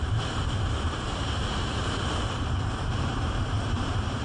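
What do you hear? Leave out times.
Wind rushing and buffeting over the microphone of a Peugeot Metropolis 400 scooter riding at road speed, with the scooter's running and road noise beneath it. The sound is a steady, heavy rumble with no breaks.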